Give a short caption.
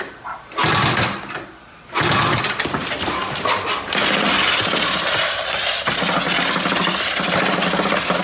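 A freshly rebuilt Honda CT70's small single-cylinder four-stroke engine being kick-started over and over.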